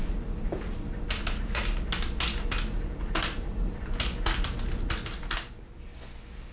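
Keys being tapped in an irregular run of about a dozen sharp clicks, stopping near the end.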